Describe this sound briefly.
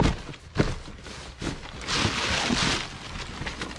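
Cardboard boxes, plastic bags and olive branches rustling, crinkling and knocking as they are stuffed by hand into a car's hatchback boot.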